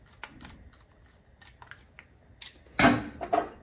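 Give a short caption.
Light clicks and taps of small metal carburetor parts and a screwdriver as the emulsion tube and main jet are fitted back into a snowblower carburetor.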